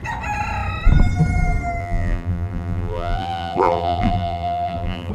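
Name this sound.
rooster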